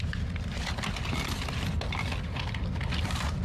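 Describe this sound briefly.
Loose papers and envelopes rustling and crinkling as they are rummaged through inside a backpack, with many small crackles and rustles, over a steady low hum.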